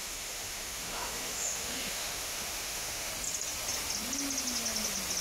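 Steady hiss of a small waterfall splashing down a rock face into a pond, with faint high bird twittering about three and a half seconds in.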